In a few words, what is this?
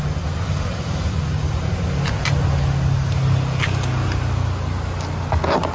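car door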